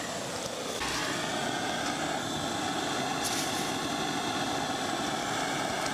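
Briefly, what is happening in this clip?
Gas-canister smoke cannon (thermal fogger) running with a steady jet hiss as it blows a strong stream of vaporised kerosene-and-bipin fog into beehive entrances against varroa mites.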